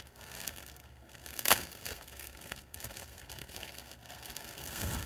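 Clear plastic bag crinkling and rustling as it is handled and opened to take out a folded T-shirt, with a sharp crackle about one and a half seconds in and a louder rustle near the end.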